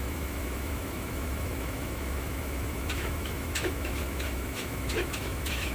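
Steady hum of commercial kitchen fans and burners. From about halfway there is a quick run of sharp metallic clinks and scrapes as a metal utensil works in a steel wok.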